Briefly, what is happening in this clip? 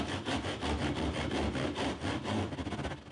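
Backsaw sawing across several ganged-up pine pieces at once, a fast rasping back-and-forth in runs with short pauses.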